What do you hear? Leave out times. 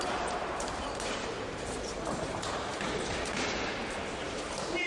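Echoing sports-hall ambience during an amateur boxing bout: a steady wash of crowd and corner voices, broken by several sharp thuds of gloves and feet in the ring.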